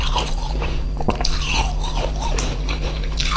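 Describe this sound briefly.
Slushy ice being chewed and crunched in the mouth, close to a clip-on microphone: a continuous run of small crisp crunches.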